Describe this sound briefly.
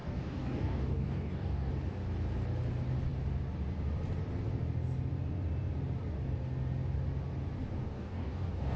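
Inside a New Flyer Xcelsior articulated bus at highway speed: a steady low engine drone with road noise.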